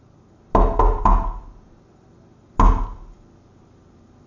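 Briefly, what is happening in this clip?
Knocking on an apartment door.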